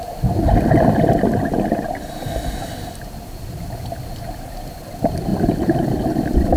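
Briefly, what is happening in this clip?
Scuba diver breathing through a regulator underwater.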